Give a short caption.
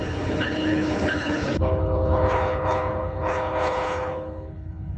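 A string of short clips of diesel locomotive air horns, several different horns each sounding blasts of steady tones, joined by abrupt cuts. Under them runs the noise of moving trains on the rails.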